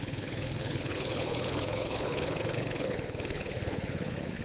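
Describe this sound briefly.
Three Tillotson 212 small single-cylinder engines of a three-engine mini bike running under throttle.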